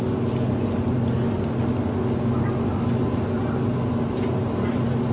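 Steady low hum of refrigerated drink cases in a convenience store, with a few light clicks of bottles being handled and a sharper click near the end.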